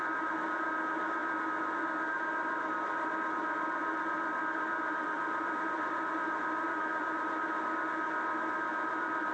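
1955 Meuser metal lathe running at a constant speed while machining an aluminium disc: a steady mechanical whine made of several high tones over the hum of the machine, unchanging throughout.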